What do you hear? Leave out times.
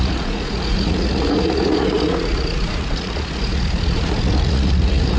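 Mountain bike rolling fast down a dirt forest trail: a steady low rumble of wind on the microphone and tyre noise on the ground.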